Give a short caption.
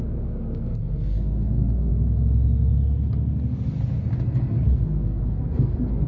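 SOR NB 12 city bus's diesel engine idling at a standstill.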